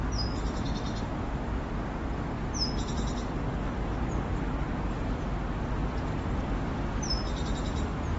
Soundscapes > Nature
A recording at Sanders park, Bromsgrove. Morning time.